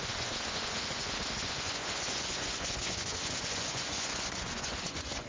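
A jet boat running at speed, its engine and the rushing water a steady loud noise, with wind buffeting the microphone in a dense, rapid crackle.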